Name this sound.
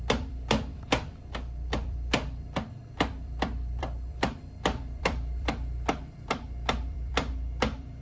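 kick impact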